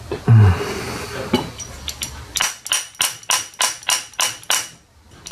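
A soft-faced mallet tapping on the steel parts of a lathe slotter, seating the slide plate: a run of sharp, even taps about three a second, each leaving a short metallic ring, with a brief pause near the end. A dull thump about half a second in, as the assembly is handled.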